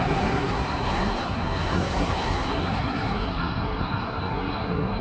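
Knobbly tyres of a pack of BMX bikes rolling on the hard track surface, a steady rushing noise that is strongest in the first three seconds as the riders pass close, then thins as they move away, over a steady low rumble.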